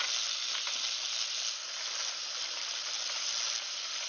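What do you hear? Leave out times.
Battery-powered plastic toy train set running: its motor, gears and wheels make a steady hissing rattle with scattered small clicks.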